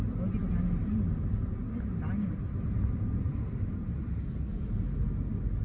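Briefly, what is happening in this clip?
Steady low road and engine rumble heard inside a car's cabin as it drives slowly.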